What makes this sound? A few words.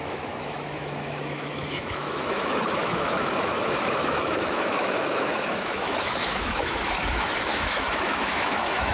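creek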